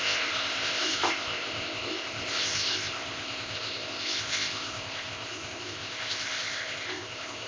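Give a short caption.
Egg masala gravy sizzling in a steel pot while a wooden spatula stirs it.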